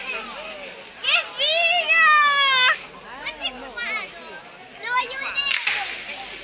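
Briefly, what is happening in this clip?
Children shouting and squealing excitedly while fireworks go off.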